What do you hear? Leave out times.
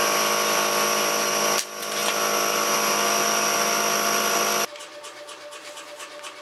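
A small electric motor, like a power tool's, running with a steady high-pitched whine.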